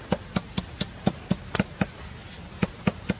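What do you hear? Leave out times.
A knife chopping on a wooden board.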